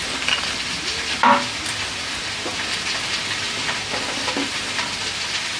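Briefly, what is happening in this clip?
Rock-hard salt crust and a charred, beer-soaked cotton towel cracking and crunching as metal tongs and fingers break them open on a wooden board. About seven sharp cracks come at uneven gaps.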